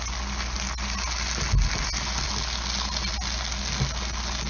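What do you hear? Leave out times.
Takoyaki batter and shredded cabbage sizzling steadily in the wells of a takoyaki pan.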